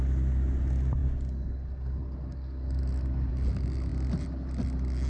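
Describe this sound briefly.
Boat's outboard motor running steadily at trolling speed, a low even drone.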